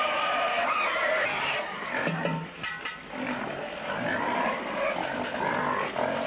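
Pigs squealing and grunting throughout, with a few sharp knocks about two and a half seconds in.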